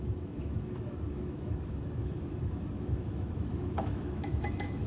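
Steady low rumble of restaurant ventilation fans with a faint hum. About four seconds in come a few sharp, ringing metal clinks as a metal bowl and serving tray are handled.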